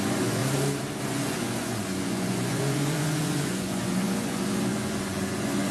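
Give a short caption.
Off-road 4x4 engines revving up and down again and again, working under load as a Suzuki Jimny crawls over boulders on a tow strap.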